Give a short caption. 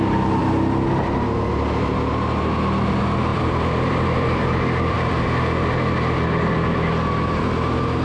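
Indoor rental go-kart's motor heard onboard at racing pace, its pitch rising and falling with speed through the corners, with tyres skidding and squealing in the turns.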